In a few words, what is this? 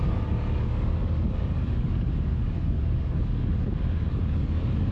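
motorcycle engine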